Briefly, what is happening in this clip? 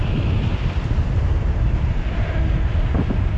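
Wind buffeting the action camera's microphone while riding a bicycle, a steady low rumble.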